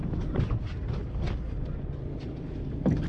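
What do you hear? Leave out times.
Knocks and clatter of gear being handled on a fishing boat's deck, over a steady low rumble.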